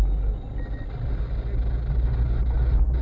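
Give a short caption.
Car driving slowly over a rough, broken lane, heard from inside the cabin: a steady low road and engine rumble with frequent short knocks and rattles as the wheels hit bumps and potholes.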